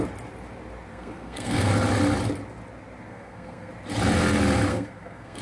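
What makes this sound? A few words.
sewing machine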